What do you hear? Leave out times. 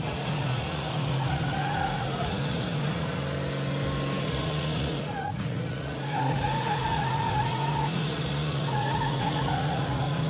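Pickup truck engines held at high revs with tires spinning on dirt in a tug-of-war pull.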